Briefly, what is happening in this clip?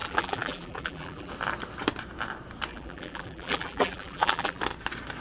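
Clear vinyl transfer tape being slowly peeled back off adhesive vinyl on a plastic bucket, crackling and crinkling irregularly as it lifts.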